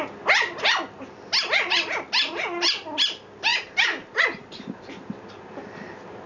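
Pomeranian puppy yapping in play: about a dozen short, high-pitched barks in quick succession, stopping about four and a half seconds in.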